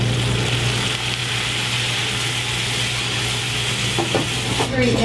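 Stock poured into a hot frying pan of rendered bacon and onions, sizzling with a steady hiss as it boils off in steam.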